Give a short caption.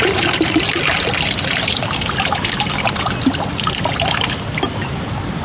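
Water trickling and pouring out of bamboo-tube and tin-can prawn traps as they are lifted from the river and tipped, with many small scattered clicks and knocks.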